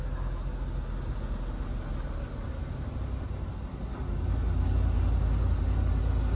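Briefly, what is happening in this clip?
M715 army truck driving, heard from inside its cab.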